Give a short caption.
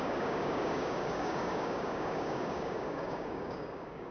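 New York City subway train running past on the far track.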